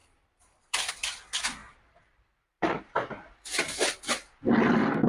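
A broom sweeping: quick swishing strokes in two bunches, with a few knocks, then a longer, louder scrape near the end.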